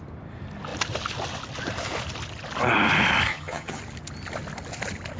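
Water sloshing and splashing beside a fishing kayak as a hooked bluefish is brought alongside, with a few small knocks and one louder splash about three seconds in.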